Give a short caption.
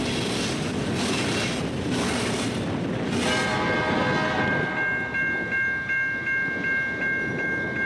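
Freight cars rolling past with wheels clicking over the rail joints.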